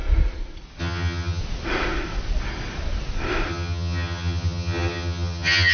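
Rhythmic heavy breathing, a puff slightly faster than once a second, with one sharper hiss near the end.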